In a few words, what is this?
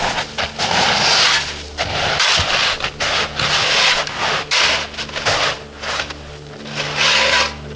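footsteps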